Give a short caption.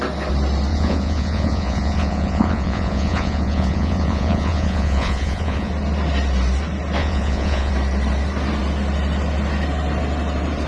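Hyundai crawler excavator's diesel engine running steadily.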